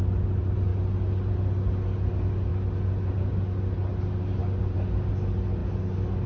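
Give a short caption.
Tokyo Monorail 10000 series car running, heard from inside the car: a steady low hum with a few steady tones above it.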